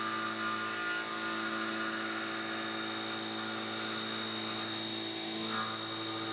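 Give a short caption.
CNC milling machine cutting an aluminium block under flood coolant.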